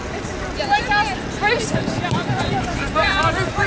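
Players calling out on a football pitch, faint and distant. A little past halfway comes a single sharp knock of a football being kicked.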